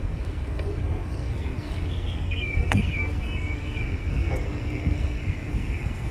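Outdoor ambience with a steady low rumble and a high, wavering chirping sound from about two and a half seconds in until near the end. A single sharp click comes about halfway through.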